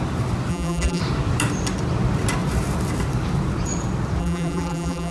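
A few faint, sharp clicks and ticks of a hacksaw blade and a small nail being handled and pressed into place on a rebar saw frame, over quiet room tone; the clearest click comes a little under one and a half seconds in.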